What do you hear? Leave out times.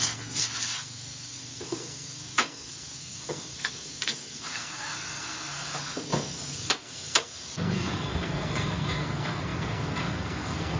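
Street traffic noise with motorcycle and car engines running, joined by scattered metallic clicks and clinks from the tyre changer and steel wheel rim.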